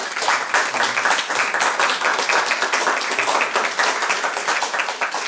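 Small audience applauding at the end of a talk: dense, steady clapping that thins out slightly near the end.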